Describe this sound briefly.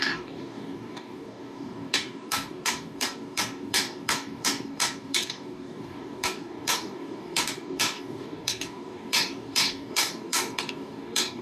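Hand hammer striking red-hot steel plate on an anvil, forging a bevel along its edges.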